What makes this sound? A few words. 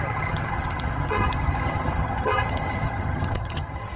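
car horn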